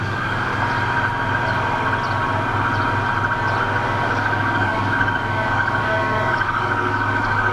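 Steady rumble of road traffic with a faint steady high tone starting about half a second in: the single-tone activation signal for an H.O.R. Siro-Drone warning siren, which is not yet sounding at full strength. The sound grows slowly louder.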